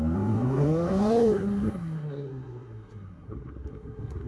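Ferrari sports car accelerating hard, its engine note rising steadily in pitch for about a second and a half, then dropping and falling away as the car passes.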